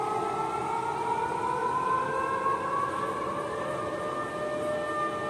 Sound effects > Other mechanisms, engines, machines
Raw recording of a civil defense siren. Recorded on a phone in Belgorod on 06/26/2025.
air-raid, alarm, alert, civil, defence, defense, siren, warning